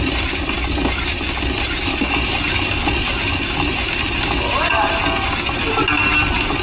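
Surface noise of a shellac 78 rpm record on a gramophone: a steady crackle and hiss from the needle running in the groove before the recording starts. A few faint notes of the recording come in near the end.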